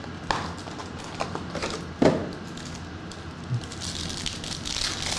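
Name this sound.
foil wrapper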